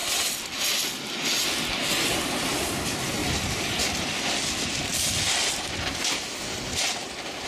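Wind buffeting the microphone as an uneven low rumble, with crunching footsteps on shingle pebbles, quick in the first couple of seconds and scattered after that.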